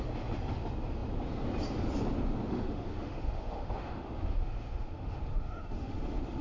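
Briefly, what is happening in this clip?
Double-stack intermodal freight train's well cars rolling past at close range: a steady, loud rumble of steel wheels on rail, broken by occasional sharp clicks and brief higher screeches from the wheels.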